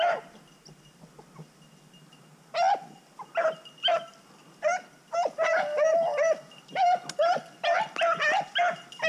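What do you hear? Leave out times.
Rabbit hounds baying as they run a cottontail's scent trail: many short, pitched calls one after another.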